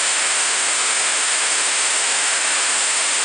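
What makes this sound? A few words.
rocket engine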